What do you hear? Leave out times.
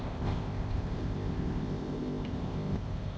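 Mack AMI 335 diesel engine running at raised revs while the Galbreath hydraulic roll-off hoist lowers.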